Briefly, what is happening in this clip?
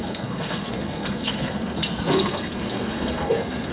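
Lab sink tap running steadily, the stream splashing over a small disc being rinsed in the hands. A few sharper splashes stand out.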